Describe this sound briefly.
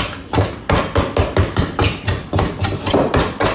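A pastry blender cutting butter into flour in a stainless steel mixing bowl.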